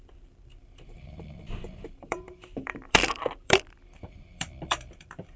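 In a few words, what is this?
snoring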